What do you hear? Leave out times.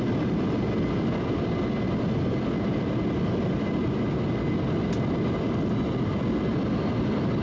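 Steady jet airliner cabin noise in flight aboard an Embraer E175: engine and airflow noise with no change in level, and a faint high steady tone above it.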